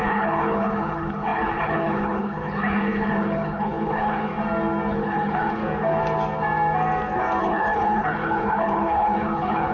Lucca, Province of Lucca, Italy - Soundwalk
15 May 2016, ~11:00